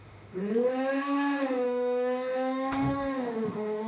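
A single voice holding one long wordless note for about three and a half seconds, gliding up at the start and dropping away at the end. A short knock sounds about three seconds in.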